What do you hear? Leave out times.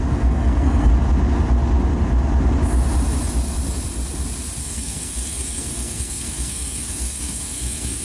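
Idling diesel locomotives, among them Union Pacific's EMD SD70ACe heritage unit 1989, with a steady low rumble.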